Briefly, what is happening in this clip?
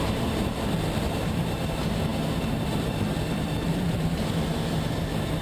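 Supercharged 2010 Ford Mustang GT's 4.6 L V8 with SLP Loudmouth exhaust pipes, running steadily at speed with a dense rush of road noise.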